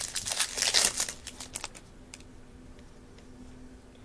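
Foil wrapper of a Bowman Chrome baseball card pack being torn open and crinkled for about the first two seconds, then a few faint clicks as the cards inside are handled.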